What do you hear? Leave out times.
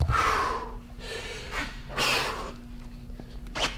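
A man breathing hard between efforts of a strenuous one-arm shoulder press.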